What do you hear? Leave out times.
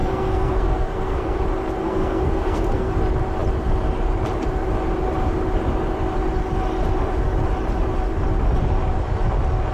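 Fat-tire electric bike riding at a steady speed: a steady, even hum holding one pitch, over a low rumble of wind on the microphone.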